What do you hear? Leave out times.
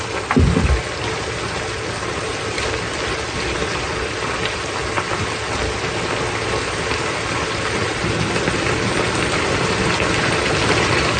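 Bamboo shoots and fried fish cake cooking down in a frying pan over high heat, the last of the sauce sizzling and bubbling, getting louder as the liquid boils away toward dryness. A few soft knocks from stirring with chopsticks.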